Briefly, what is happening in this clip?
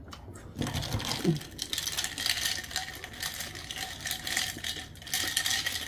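A long spoon stirring ice in a tall glass.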